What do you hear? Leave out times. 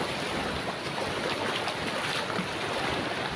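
Strong surf breaking and washing over a rocky reef flat in a steady rush, with wind buffeting the microphone.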